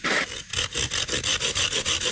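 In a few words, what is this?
saw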